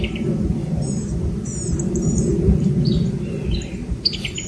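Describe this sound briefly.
Small birds chirping in quick runs of short, high calls, over a low, uneven wind rumble on the microphone.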